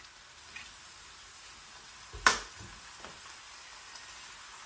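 Fried rice sizzling faintly in a frying pan as soy sauce is poured in, with one sharp knock about two and a half seconds in and a few lighter ticks.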